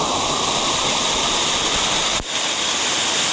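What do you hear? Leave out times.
Waterfall pouring onto rock close by.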